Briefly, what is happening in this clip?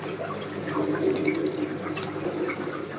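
Aquarium water trickling and dripping steadily, with many small splashes and a low hum underneath.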